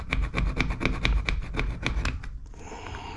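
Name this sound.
metal scratching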